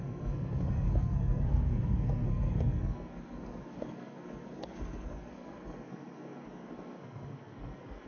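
Engine and road noise heard inside the cab of a moving truck: a loud low rumble for about the first three seconds that then drops to a quieter steady drone, with a few light ticks above it.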